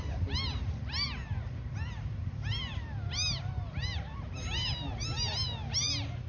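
Several newborn kittens mewing over and over in thin, high calls that rise and fall in pitch, about two a second, with several calling at once about four and a half to five and a half seconds in. A low steady rumble runs underneath.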